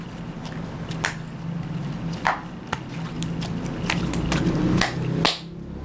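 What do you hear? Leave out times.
White glue slime being squeezed and kneaded by hand, giving sharp wet clicks and pops.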